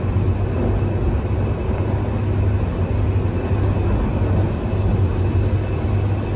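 Otis Gen2 Regen machine-room-less lift car travelling upward between floors, heard from inside the car: a steady low hum and rumble with a faint, steady high-pitched whine.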